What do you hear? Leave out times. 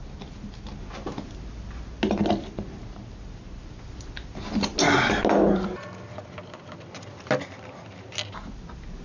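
Rusty steel fittings of an old wooden fillister plane clinking and scraping as they are worked loose with pliers.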